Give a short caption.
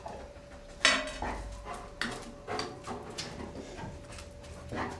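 Explosives detection dog searching a cluttered room.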